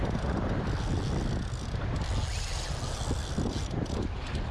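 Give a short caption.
Wind buffeting the microphone in a steady low rumble, over the wash of waves.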